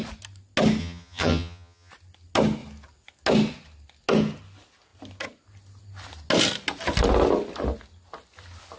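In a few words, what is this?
wood chopping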